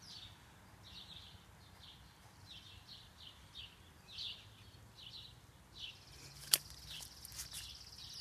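A small bird repeating short, falling high chirps about twice a second over a low outdoor rumble, with a steady high trill joining about six seconds in. A single sharp click sounds near the end.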